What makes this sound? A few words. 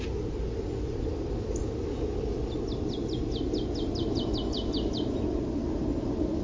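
songbird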